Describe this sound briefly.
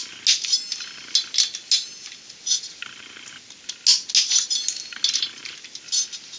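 Ratchet and torque wrench with a metal socket working the flex-plate bolts on the crankshaft hub: irregular sharp metallic clicks and clinks, some in quick runs of ratchet clicking, with the socket knocking against the bolts and plate.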